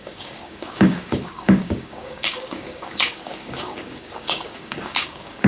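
Close-up eating sounds: wet chewing and lip smacks, with squelches of rice and curry gravy being mixed by hand. Irregular sharp smacks come every half second or so, with a few heavier, duller ones among them.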